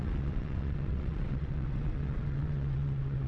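Kawasaki Z900's inline-four engine running steadily under way, with wind and road noise; the engine note drops a step near the end as the bike eases off.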